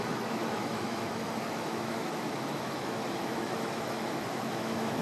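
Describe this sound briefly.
New York City subway train (an R160A-1) running along the elevated steel track, a continuous rumble of wheels on rails.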